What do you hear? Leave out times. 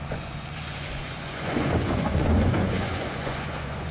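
Tracked excavator's diesel engine running.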